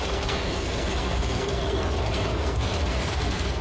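Cabin noise inside a moving city transit bus: a steady low engine and road rumble with a steady whine, and light clicking and rattling of the bus's fittings.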